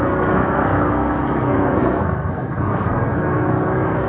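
Motorcycle engine running steadily at low revs as the bike rolls slowly.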